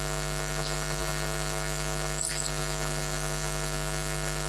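Steady electrical mains hum, with a couple of faint clicks about halfway through.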